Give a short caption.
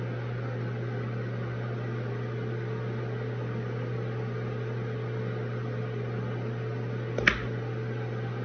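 A steady low machine hum, such as an appliance or fan motor running.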